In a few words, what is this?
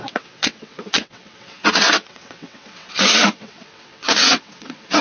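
cordless drill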